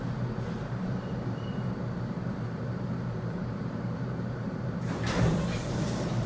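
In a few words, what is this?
elevator door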